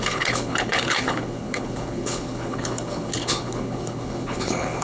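Light clicks and rattles of test leads with clip ends being handled on a workbench, thickest in the first two seconds, over a steady low hum.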